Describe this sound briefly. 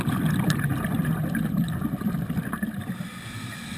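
Scuba diver breathing through a regulator underwater.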